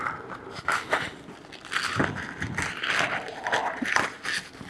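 A thin plastic pouch is torn open and crinkled by hand, making an irregular run of crackles and rustling.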